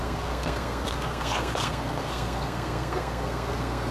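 A few faint, short clicks and crackles from an unlit cigar being handled close to the microphone, over a steady low room hum.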